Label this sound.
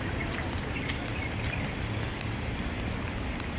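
otter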